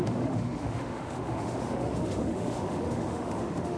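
Steady low rumble of road and engine noise inside a car's cabin at highway speed.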